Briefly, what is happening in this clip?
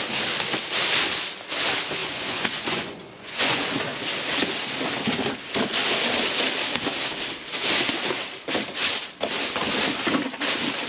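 Black plastic trash bags rustling and crinkling as gloved hands dig through and pull at them, in irregular bursts.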